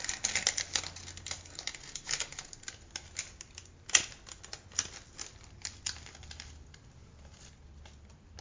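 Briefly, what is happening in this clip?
Food-prep handling at a stainless-steel sink: scattered clicks and knocks of steel bowls and splashes of water, with short rustling spells as a spice sachet is opened and emptied.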